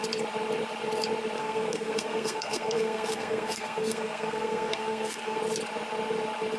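Chef's knife slicing and dicing a red onion on a plastic cutting board: irregular sharp clicks as the blade taps the board, with a steady hum beneath.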